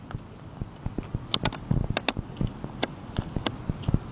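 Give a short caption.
A dog chewing and gnawing a rubber toy on grass.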